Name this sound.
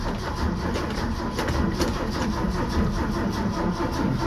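engine cranking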